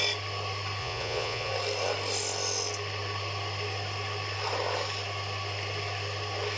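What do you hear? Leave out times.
Wood lathe running with a steady motor hum while a hand-held turning chisel cuts into a spinning wooden spindle.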